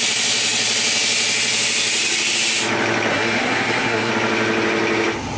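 Workshop machinery running: a steady motor hum with a loud hiss of air over it. The hiss cuts off about two and a half seconds in and the hum carries on.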